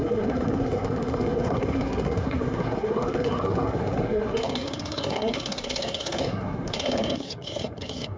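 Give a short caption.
Wood lathe running with a bark-covered log spinning between centres.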